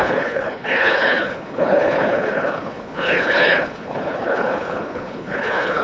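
A woman breathing hard and audibly during a set of weighted reverse lunges, with a breath about every second.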